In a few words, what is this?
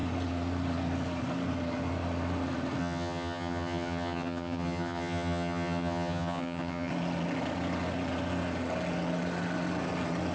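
fogging machine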